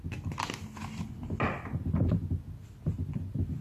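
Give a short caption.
Soft paper rustling and small handling clicks as a textbook page is turned.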